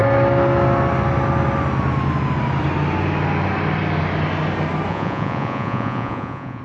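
The closing of an electro-swing track: a chord hits at the start and rings away over a hiss, while a thin whistling tone slides slowly down and back up like a distant siren. It all fades out near the end.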